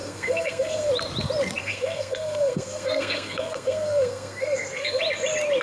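Outdoor birdsong: one bird repeats a low, arched call two or three times a second, while other birds chirp and twitter higher up.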